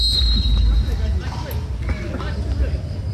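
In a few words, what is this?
whistle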